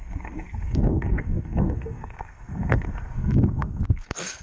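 Muffled underwater sound picked up by a freediver's camera: surging low rumbles of moving water with scattered clicks. About four seconds in the camera breaks the surface and the sound turns bright and airy, with water splashing and lapping at the surface.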